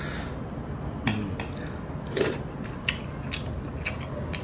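Close-miked eating of tuna eyes cooked in vinegar (paksiw): a brief slurp at the start, then about six sharp, wet mouth clicks and smacks spread through the rest.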